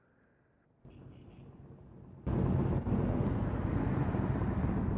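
Street traffic noise that cuts in suddenly and loud about two and a half seconds in, a steady rushing rumble as a motorcycle approaches along the street.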